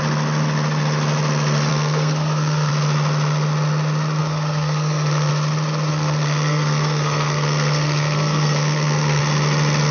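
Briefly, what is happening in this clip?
Mahindra Yuvo 575 DI tractor's four-cylinder diesel engine running steadily under load while it pulls a rotary tiller through dry soil, with an even, unchanging drone.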